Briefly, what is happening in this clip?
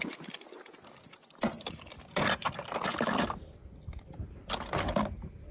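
Toy cars dropping into a pool of water: a run of separate splashes and sloshing, with sharp knocks between them.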